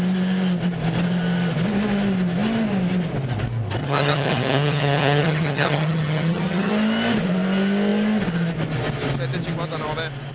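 Skoda Fabia R5 rally car's turbocharged 1.6-litre four-cylinder engine heard from inside the cabin, driven hard along the stage with its pitch rising and falling. About three and a half seconds in it drops low, then climbs again. It begins to fade in the last second.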